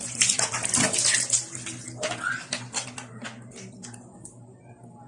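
Water splashing in irregular bursts, loudest for the first three seconds and then dying away.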